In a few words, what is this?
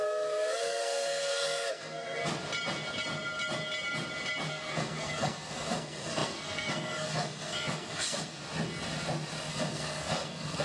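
steam locomotive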